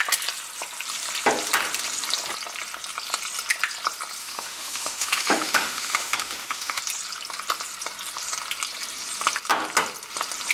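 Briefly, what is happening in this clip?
Thick-cut bacon and eggs sizzling in a frying pan.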